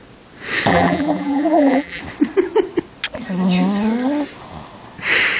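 A black pug–Boston terrier mix (a "bug") snoring loudly in its sleep: two long wavering snores, with a quick run of four or five sharp clicks between them just before halfway, and a breathy snore near the end.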